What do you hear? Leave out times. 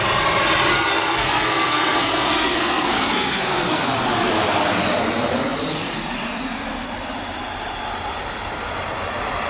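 Transall C-160D's two Rolls-Royce Tyne turboprops on landing approach, growing louder as the aircraft passes low overhead.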